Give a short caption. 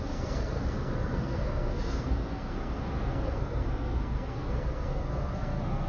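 Semi truck's diesel engine running with a steady low rumble.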